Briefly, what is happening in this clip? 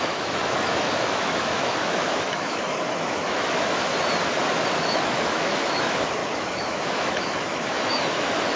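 Alameda Creek in flood after heavy rain, its high, fast brown water rushing steadily past concrete bridge piers.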